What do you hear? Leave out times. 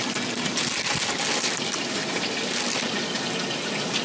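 Steady trickling of water.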